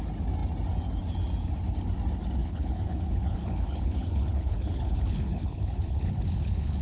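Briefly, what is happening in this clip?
Offshore performance powerboat engines idling as the boats cruise slowly past, a deep, steady rumble.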